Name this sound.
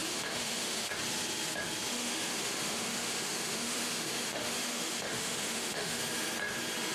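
forging hammer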